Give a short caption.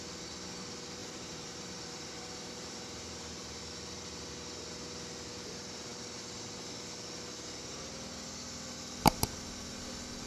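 Steady background hiss with a faint hum.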